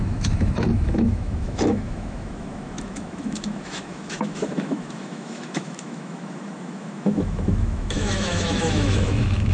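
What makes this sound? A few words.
power drill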